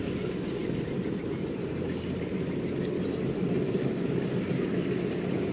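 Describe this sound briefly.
Kubota DC93 rice combine harvester running steadily while cutting and threshing standing rice: a continuous diesel engine and machinery drone.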